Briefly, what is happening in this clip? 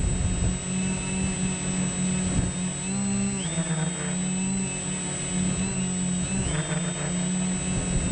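Quadcopter drone's electric motors and propellers whining steadily, heard loud from on board the drone.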